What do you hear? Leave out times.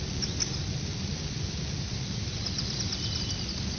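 Outdoor ambience: steady low background noise.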